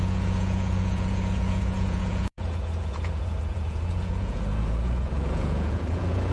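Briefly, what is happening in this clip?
Floatplane's piston engine and propeller running as the plane taxis on the water, in several abruptly cut stretches: steady and loud.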